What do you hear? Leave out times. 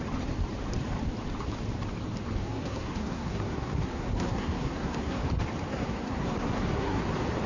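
Storm-force wind blowing steadily through bare trees.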